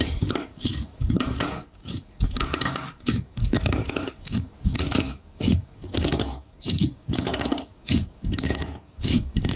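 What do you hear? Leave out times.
Fingers pressing and kneading rainbow slime with a hardened, shattered crust, the shards crunching and crackling with sticky tearing underneath.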